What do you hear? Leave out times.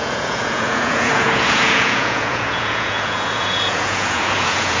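Heavy-haul truck's diesel engine and the tyres of its long multi-axle trailer, growing louder as the rig approaches and passes, with a steady engine drone.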